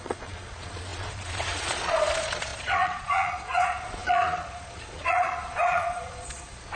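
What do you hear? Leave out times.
Hunting beagles baying on a rabbit's trail.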